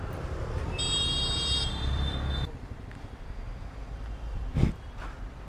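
Bajaj Dominar 400's single-cylinder engine idling with a steady low rumble. About a second in, a high horn-like tone sounds for under two seconds and cuts off suddenly. Near the end come two short thumps.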